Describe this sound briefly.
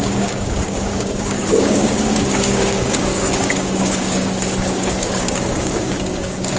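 Wind buffeting the microphone on open water.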